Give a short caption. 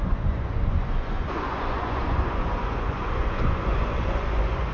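Outdoor street noise: wind rumbling on the microphone with a steady hum of road traffic.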